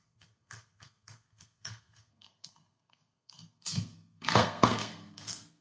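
Torx T25 screwdriver backing a screw out of a Garen motor's stator housing: a run of light, regular clicks about four a second, then a few louder knocks and scrapes from about three and a half seconds in as the tool and parts are handled on the bench.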